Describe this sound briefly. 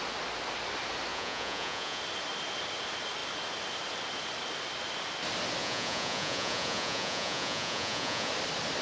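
Rushing water of a mountain stream.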